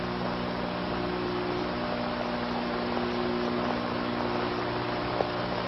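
Steady electrical mains hum over even hiss, the background noise of an old film soundtrack, with a couple of faint clicks.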